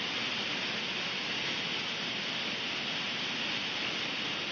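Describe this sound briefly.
Buckwheat grading and shelling machinery running: a steady, dense rushing noise with no breaks or distinct knocks.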